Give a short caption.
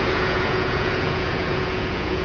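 JCB 3DX backhoe loader's diesel engine running under load while the backhoe arm digs, with a steady drone.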